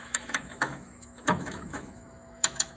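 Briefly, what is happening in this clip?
Scattered light clicks and taps as pop rivets are handled and pushed into drilled holes in the Defender's rear panel, with a few louder knocks.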